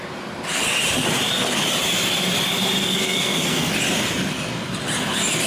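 Radio-controlled monster trucks racing, their electric motors and gears whining steadily. The sound comes in suddenly about half a second in.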